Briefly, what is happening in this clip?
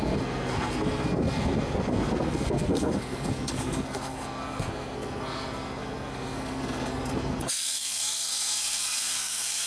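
Semi-truck diesel engine idling steadily.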